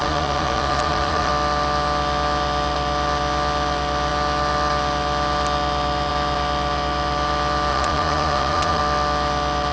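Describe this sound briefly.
Aircraft motor and propeller running steadily at constant speed in level flight, heard through the onboard camera's microphone as a steady drone with several fixed tones.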